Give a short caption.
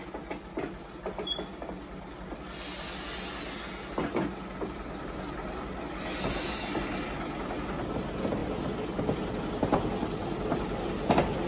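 Fowler diesel shunting locomotive's engine running steadily, growing louder as it draws up to a brake van, with a few sharp clanks.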